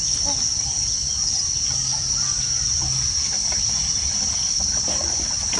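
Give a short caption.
Steady high-pitched chirring of insects.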